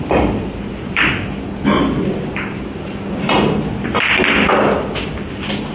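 Sharp clicks of pool balls about once a second, then a loud cluster of clicks about four and a half seconds in as a cue strikes the cue ball and the balls knock together, followed by a few fainter clicks.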